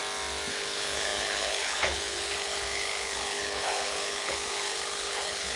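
Electric dog grooming clippers running with a steady hum as they shave the dog's damp coat around the hindquarters, with a couple of faint clicks partway through.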